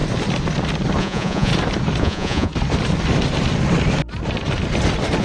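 Wind buffeting the microphone from a moving bus, over the bus's running noise, with a brief break a little past three and a half seconds in.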